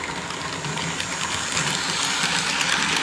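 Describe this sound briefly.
HO-scale model train, a Roco Renfe Class 307 diesel locomotive pulling tank wagons, running on the layout track.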